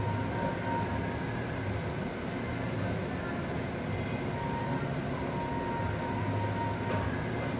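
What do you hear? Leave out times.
Steady rumbling machine noise with a faint high whistle coming and going.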